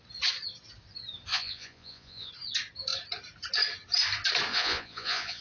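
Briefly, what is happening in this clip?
Chicks peeping: many short, high chirps, most falling in pitch, repeating throughout.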